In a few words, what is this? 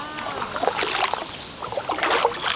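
kayak paddle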